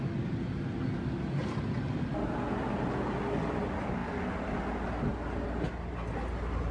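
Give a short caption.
Steady low rumble and air hiss inside an Airbus A380 cabin.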